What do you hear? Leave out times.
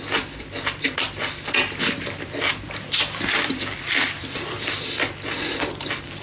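A person biting and chewing fresh leafy greens and flatbread close to the microphone.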